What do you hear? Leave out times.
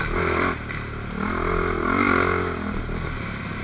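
Racing ATV's engine revving up and down as the quad is ridden hard over a rough dirt trail.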